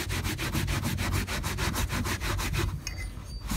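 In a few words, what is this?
rag rubbing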